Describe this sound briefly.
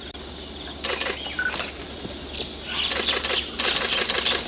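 Irregular rustling, noisy bursts from a herd of wild Asian elephants moving through grass and bushes at close range.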